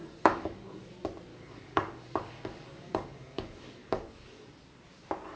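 Chalk on a chalkboard while numbers are written: a string of about ten short, sharp taps at uneven spacing as the chalk strikes the board.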